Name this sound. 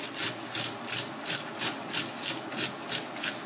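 fish scaler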